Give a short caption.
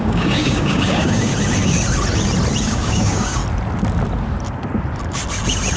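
A spinning reel cranked in two spells of whirring, with a few small clicks, over low wind and water noise from the kayak.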